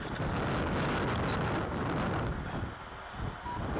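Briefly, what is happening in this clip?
Strong gusty wind buffeting the microphone.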